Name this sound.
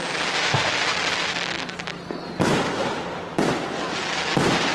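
fireworks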